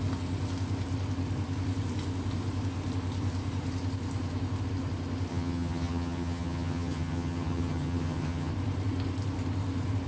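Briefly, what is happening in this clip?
Hot oil sizzling steadily as whole dried salted fish (tuyo) fry in a pan, with a steady low hum underneath.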